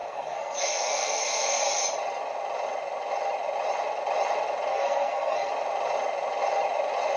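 Model Class 128 parcels unit's DCC sound decoder playing a first-generation DMU diesel engine sound through a pair of small megabass speakers, running steadily. A burst of air hiss comes about a second in and lasts a little over a second. Another, louder hiss starts suddenly near the end.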